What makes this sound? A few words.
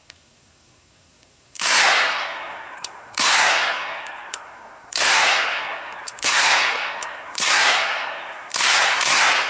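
rifle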